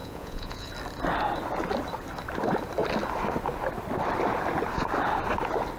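Water splashing and sloshing as a soft plastic lure is worked back through the water near the bank, with irregular clicks and rustling of handling starting about a second in.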